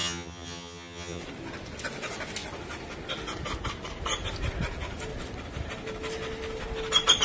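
A dog panting in quick rhythmic breaths, faint at first and louder near the end.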